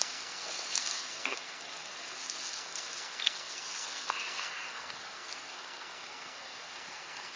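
A steady, even hiss like running water, with a few light clicks scattered through it.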